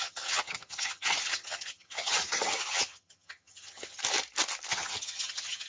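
A sealed baseball card pack's wrapper being torn open and crinkled by hand, in a run of irregular crackling bursts with a short lull a little past halfway.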